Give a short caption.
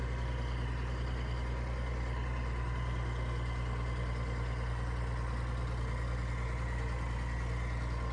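Heavy engine idling steadily, a low, even rumble that does not change.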